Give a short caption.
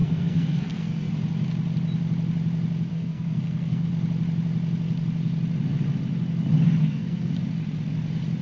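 Porsche Cayenne S's 3.6-litre twin-turbo V6 running steadily at low revs as the SUV crawls over logs.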